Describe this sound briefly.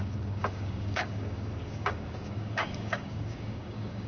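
Irregular scraping and sharp clicks of bluegills being cleaned on a plastic cleaning board: a knife scraping the fish and kitchen shears snipping through them, a few snips much louder than the rest.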